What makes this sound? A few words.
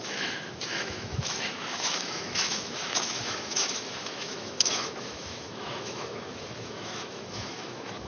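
footsteps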